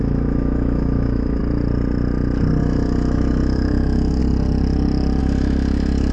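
Small vehicle engine running steadily while riding across the lake ice. A few short squeaks that rise and fall come near the end.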